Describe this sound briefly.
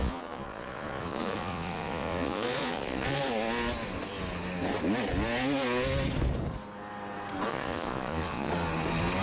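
1992 Kawasaki KX250's two-stroke single-cylinder engine under way, revving up and falling back again and again as the throttle is opened and closed on the trail.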